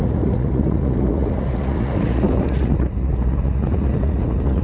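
Steady wind buffeting the microphone over the rumble of skateboard wheels rolling on asphalt.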